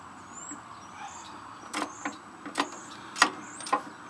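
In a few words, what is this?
ratchet wrench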